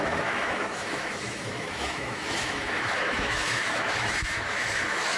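High-velocity dog dryer (water blaster) blowing a steady rush of air, blasting water out of a dog's wet leg and paw fur. It gets louder about two and a half seconds in as the nozzle is brought close to the fur, with an uneven hiss as the air stream moves over it.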